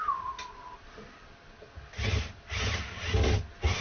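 A power drill driving screws into wooden posts in four short bursts, starting about two seconds in, after a brief whine that falls in pitch at the start.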